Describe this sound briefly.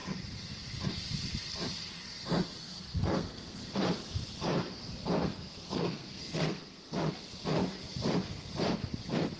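BR Standard Class 2MT 2-6-0 steam locomotive No 78022 pulling away and accelerating toward and past.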